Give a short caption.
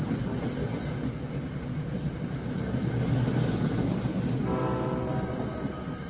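NJ Transit Comet passenger coaches rolling past as the train pulls out of the station.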